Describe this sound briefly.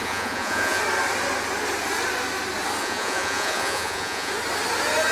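Several nitro RC off-road buggies and truggies racing together, their small two-stroke glow engines making a steady dense buzz.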